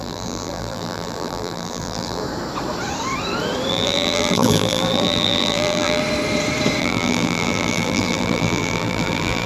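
Riding lawn mower's engine running, then revving up with a rising whine about three seconds in and holding a steady pitch as it pulls away. A single sharp knock comes near the middle.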